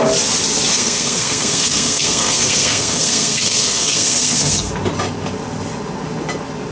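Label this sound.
faucet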